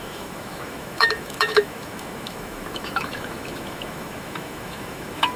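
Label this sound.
pouring liquid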